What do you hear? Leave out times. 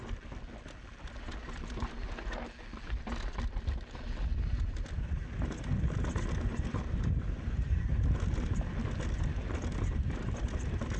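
Full-suspension mountain bike, a YT Tues, descending a rough enduro trail at speed, with steady wind rush on the camera microphone and tyre roar over dirt and rock. Frequent knocks and rattles come as the bike hits bumps.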